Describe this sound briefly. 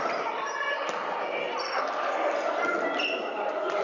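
Children playing indoor football on a sports-hall floor: the ball being kicked and bouncing, short high squeaks of shoes on the floor, and voices of players and spectators calling, all with hall echo.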